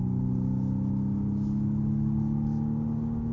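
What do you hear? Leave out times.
Car engine heard from inside the car while lapping a circuit.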